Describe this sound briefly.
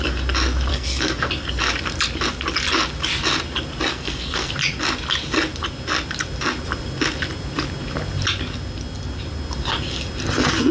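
Close-miked chewing of a mouthful of fried egg over rice, full of small irregular clicks and smacks.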